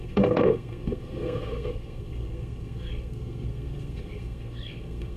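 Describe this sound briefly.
Scattered short scrapes and knocks of a metal framing square and marker being handled and drawn across a plywood sheet while cut lines are marked out.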